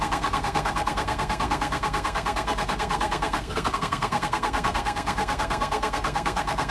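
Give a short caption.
Starter motor cranking a safari four-by-four's engine in a fast, even chug that never catches.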